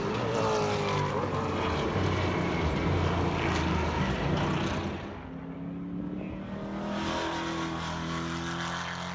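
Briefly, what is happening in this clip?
Race cars, a Porsche GT car and a V8 Trans Am Mustang among them, passing one after another at speed. Each engine's pitch falls as it goes by, with gear changes in between.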